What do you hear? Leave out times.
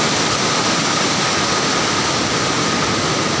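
Floodwater rushing steadily and loudly into a hydroelectric power house.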